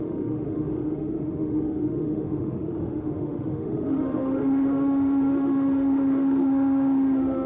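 Renfe series 450 double-deck electric commuter train running, heard inside the car at the door: a steady rumble with a humming tone. About three and a half seconds in it gets louder and a whine with many overtones joins in.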